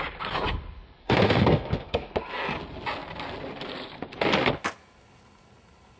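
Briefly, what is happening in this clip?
Skateboard taildrops: the board's tail and wheels knocking on a ledge and on concrete steps, with sharp pops and landing slaps and wheels rolling on pavement between them. Several loud hits.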